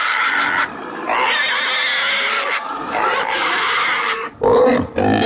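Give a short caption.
Domestic pig calls: a run of pitched calls that rise and fall in pitch.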